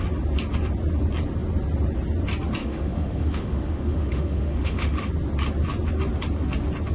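A Rubik's cube being speed-solved by hand: irregular quick plastic clicks from the turning layers, bunched into fast runs in the second half, over a steady low hum.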